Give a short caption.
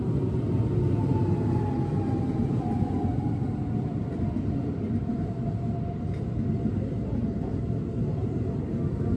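Keihan 13000-series electric train pulling into the station.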